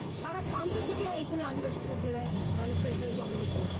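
Several people's voices talking over one another, with a steady low hum underneath.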